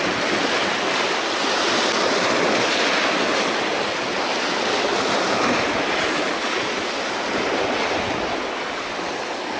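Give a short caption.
Sea waves washing and breaking against the rocks of a shoreline jetty, swelling and ebbing in slow surges.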